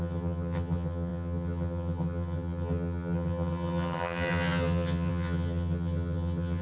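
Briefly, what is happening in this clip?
Carburetted car engine and road noise at a steady cruise on an even throttle, at around 2,250 rpm.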